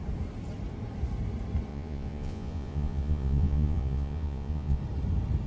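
Low, steady vehicle rumble that grows louder about halfway through, most likely vehicles moving on and off the ro-pax ferry at the jetty.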